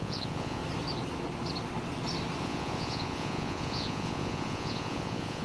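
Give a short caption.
A steady low hum, with a small bird chirping over it.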